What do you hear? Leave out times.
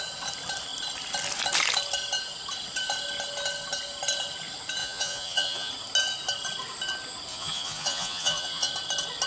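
Outdoor ambience.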